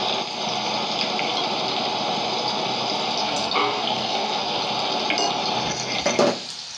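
Chopped onions sizzling in hot oil in a kadhai, a steady frying hiss with a few light clicks in the second half.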